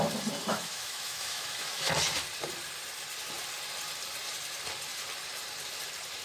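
Prawns, squid rings and mussels sizzling steadily in a stainless steel pan over high heat, stirred with a wooden spoon. A few louder knocks and scrapes of the spoon against the pan come near the start and about two seconds in.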